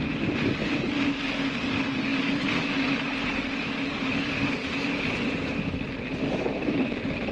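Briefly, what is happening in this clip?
Off-road vehicle's engine running steadily at low speed over rough trail, with wind and rumble on the microphone.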